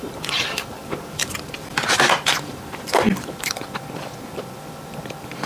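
Close-miked mouth sounds of eating cake and drinking: chewing and swallowing, with two louder wet mouth sounds about one and a half and two and a half seconds in, and sips through a straw.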